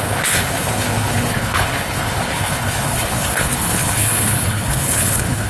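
Steady low hum of a shop's background noise, with three sharp short knocks spread over the first few seconds and a brief high rustle later on.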